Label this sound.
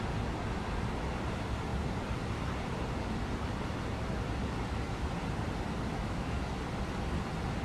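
wind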